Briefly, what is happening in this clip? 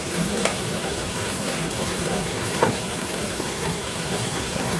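A pan of sliced luffa and pork bubbling and sizzling in a sauce while being stirred with chopsticks, with a few sharp clicks of the chopsticks against the pan.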